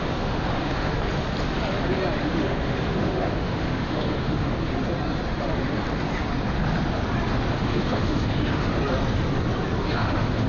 THSR Taichung Station, Taiwan - In the station lobby
In the station lobby